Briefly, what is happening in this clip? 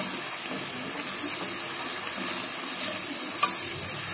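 Chopped onions frying in hot oil in a kadai with a steady sizzle, stirred with a perforated metal spatula that clinks briefly against the pan a few times.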